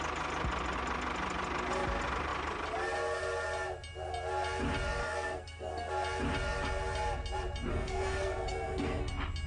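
Steam train sound: a steady hiss, then from about three seconds in a multi-note steam whistle blowing in several long blasts with short breaks between them.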